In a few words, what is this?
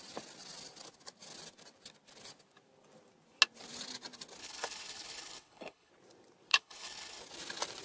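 rag on wood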